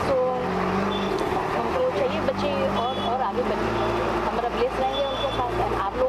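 A woman speaking, with a steady low mechanical hum running underneath.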